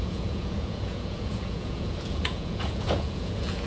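A few light clicks and knocks of plastic RC car parts being handled, over a steady low background hum.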